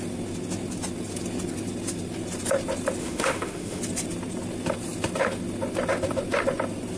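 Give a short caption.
Scattered light taps and clicks of hands and a spoon working a layered cake in a stainless-steel cake ring. Crumbled sponge is pressed down and cream is spooned on.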